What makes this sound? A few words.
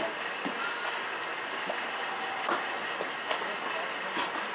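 softball bat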